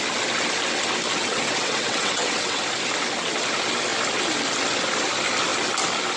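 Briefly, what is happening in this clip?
Chicken pieces sizzling in hot oil in a large nonstick frying pan, a steady hiss.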